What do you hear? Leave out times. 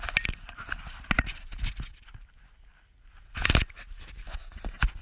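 Handling noise from a hand-held action camera being turned around: scraping, rubbing and irregular clicks and knocks on the casing.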